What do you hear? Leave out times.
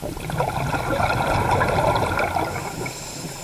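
Scuba diver's exhaled bubbles gurgling past an underwater camera.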